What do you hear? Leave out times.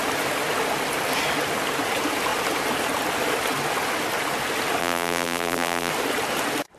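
Water rushing steadily over a rocky cascade.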